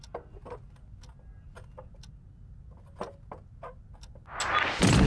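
Hushed classroom with faint, scattered ticks and clicks. Near the end a whooshing swell rises quickly into a loud hit.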